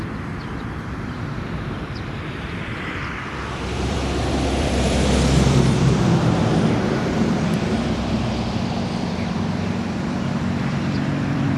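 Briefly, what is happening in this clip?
Twin-engine jet airliner climbing out after takeoff.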